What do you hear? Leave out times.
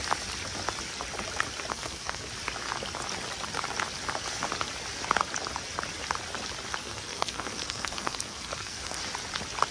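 Steady rain falling on open water: an even hiss with many small, scattered drop taps.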